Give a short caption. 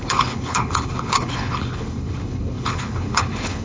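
Small sharp clicks and light scraping as fingers push the carbon brushes and their spring clips back into the brush holders of a Hoover Elite vacuum motor.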